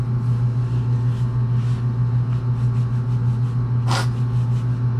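A crying woman sniffs sharply once about four seconds in, with fainter sniffles earlier, over a steady low hum.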